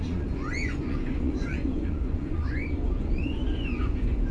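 Argo Wilis passenger train running along the track, a steady rumble heard from inside the coach. Over it, a string of short high chirps that rise and fall, about one every second.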